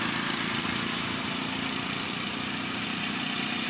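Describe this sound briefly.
A motor vehicle passing on a nearby road.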